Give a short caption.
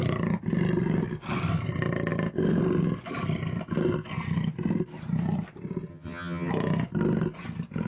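A series of animal sounds.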